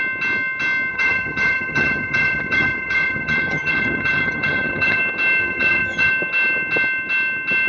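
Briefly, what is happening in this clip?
Railway grade-crossing bell ringing, an evenly repeating strike over a few ringing tones that keeps going without a break: the crossing warning is active for an approaching Canadian Pacific freight train, whose low rumble lies underneath.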